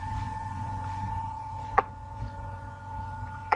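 Steady electrical hum with a thin, high, steady whine over it, and two short sharp clicks, about two seconds in and near the end.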